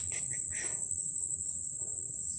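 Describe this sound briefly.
Steady, high-pitched drone of insects, with faint scattered rustles and ticks.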